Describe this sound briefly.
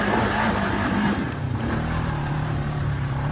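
ATV (four-wheeler) engine revving up and down as the quad spins and drives across loose dirt.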